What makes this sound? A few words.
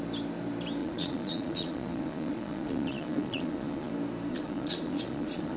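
puppy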